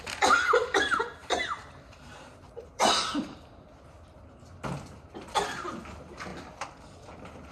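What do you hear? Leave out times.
A woman coughing in several fits.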